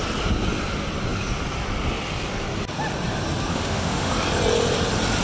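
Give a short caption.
Street traffic at a busy intersection: a steady mix of scooters and cars passing close by.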